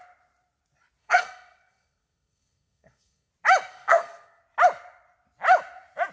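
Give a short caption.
Squirrel-hunting dog barking: about ten sharp, evenly pitched barks.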